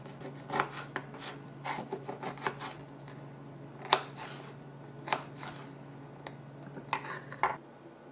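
Kitchen knife slicing a lemon on a wooden cutting board: a run of irregular knife cuts and taps against the board, the loudest about four seconds in. Near the end, a short softer scrape as a saucepan is moved on a glass-top stove.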